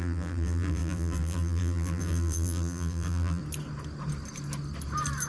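A dog whining briefly about four and a half seconds in, over a steady low motor hum that is louder in the first half and then eases off.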